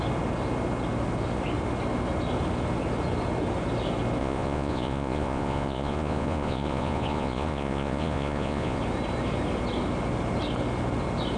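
Birds chirping, short scattered calls with a quick trill in the middle, over a steady background hiss and low hum.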